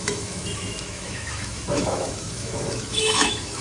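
Chicken pieces sizzling quietly in hot oil as a slotted metal spatula scoops them out of the pan, with a few light clicks of the spatula against the pan near the start.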